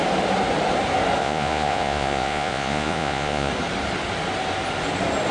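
Keikyu 1500 series electric train (Toyo GTO-VVVF) running at steady speed, heard from inside the passenger car: an even rumble of wheels on track, with a faint steady high tone running through it.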